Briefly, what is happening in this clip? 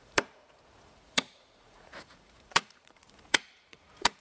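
SOG Basecamp Axe, a 16-inch camp axe with a 1055 carbon steel head, chopping into a wooden log.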